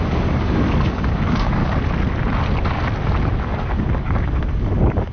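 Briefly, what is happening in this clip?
Wind buffeting the microphone of a helmet camera on a mountain bike rolling downhill over a rocky trail, a steady loud rumble, with a few sharp rattles from the bike over loose stones.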